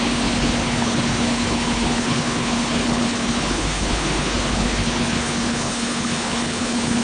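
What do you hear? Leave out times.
Coil-nail collating and coiling machinery running: a steady noisy whir with a constant low hum.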